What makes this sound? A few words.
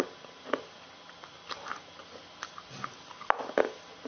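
chewing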